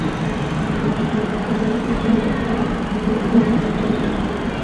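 Steady background road traffic noise, a continuous rumble and hum with no distinct events.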